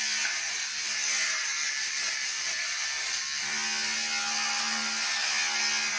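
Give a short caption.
Electric hair clippers buzzing steadily while being run through short hair.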